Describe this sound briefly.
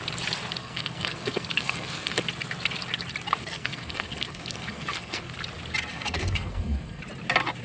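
Kitchen knife chopping on a wooden cutting board, a run of sharp separate knocks.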